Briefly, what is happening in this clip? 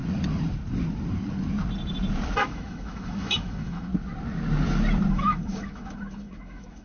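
Background road traffic: vehicle engines running.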